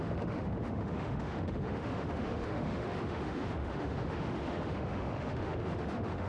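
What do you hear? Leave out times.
Steady rush of wind and road noise from a car driving with a side window open, the wind buffeting the microphone.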